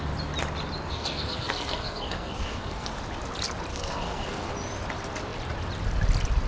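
Water welling up through a drilled rock bubbler fountain and trickling over the stone, a steady burble. Near the end a low, buffeting rumble rises over it and is the loudest sound.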